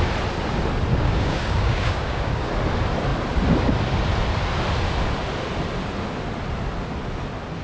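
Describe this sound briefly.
Sea surf breaking and washing over rocks at the foot of a low rocky cliff, with strong wind buffeting the microphone.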